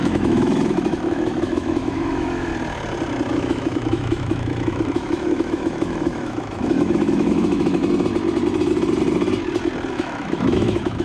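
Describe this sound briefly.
Honda CR250R single-cylinder two-stroke dirt bike engine on a trail, revving up and falling back over and over as the throttle is opened and closed, easing off briefly a few times.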